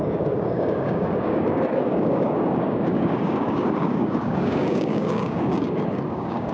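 Steady roar of an aircraft in flight overhead, a little louder through the middle.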